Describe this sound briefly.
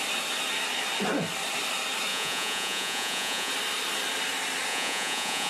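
Handheld electric hair dryer blowing loudly and steadily, with a faint high whine over the rush of air. It is drying wet watercolour paint on paper.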